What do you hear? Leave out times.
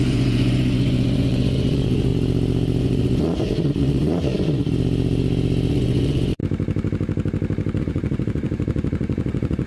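Motorcycles with Graves Motorsport exhausts, one after the other.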